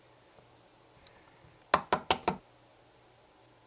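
Four quick, sharp knocks about two seconds in as plastic hand sanitizer bottles are handled and knocked together.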